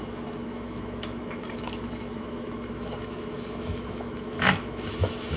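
A bite into a toasted hoagie-roll sandwich filled with chicken breast and mashed potato, close to the microphone. The bite is one loud crunch about three-quarters of the way through, followed by a few small wet chewing clicks, over a steady low hum.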